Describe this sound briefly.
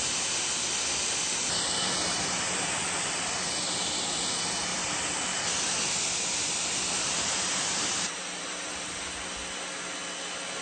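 Water spraying hard from a hose up into the air as a shower for macaws, a loud steady hiss.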